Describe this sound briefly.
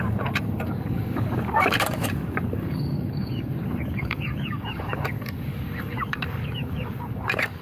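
A flock of hens clucking while they feed.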